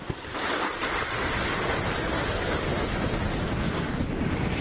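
Steady rushing noise of a snowboard sliding over snow, with wind on the microphone, building up about half a second in.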